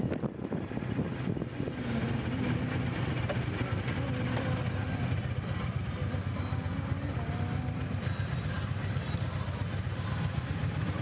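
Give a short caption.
Touring motorcycle engines running on the move.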